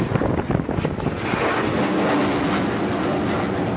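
Jet noise from a McDonnell Douglas CF-18 Hornet's twin turbofan engines as it flies past, a steady loud roar.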